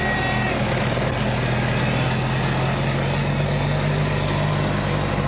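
Steady engine hum of a motor vehicle, with a low drone that changes little.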